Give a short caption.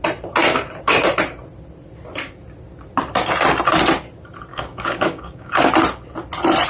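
Hard plastic clicks and clacks of VTech Toot-Toot toy cars being picked up and set down on the plastic toy garage, about a dozen separate knocks with short pauses between them.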